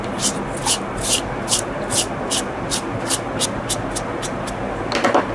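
A run of about a dozen short, quick, scratchy rubbing strokes, roughly three a second, then a few sharp clicks and a soft knock near the end.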